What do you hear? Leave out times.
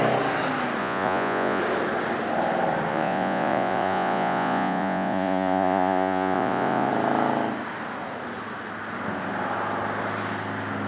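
Heavy trucks driving past with their diesel engines running and air horns blowing.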